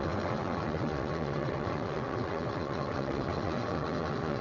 small motor boat in river hooghly of west bengal carrying passenger and other things.